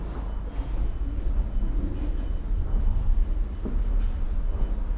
unna, main station, under the tracks in a gangway
at the main station on midday - the emptyness of the gangway underneath the tracks, a train passing by, some schoolgirls parloring
soundmap nrw - social ambiences and topographic field recordings
Nordrhein-Westfalen, Deutschland, European Union